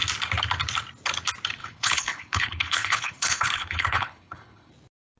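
Typing on a computer keyboard: quick bursts of key clicks that stop about four seconds in, followed by a couple of lone clicks near the end.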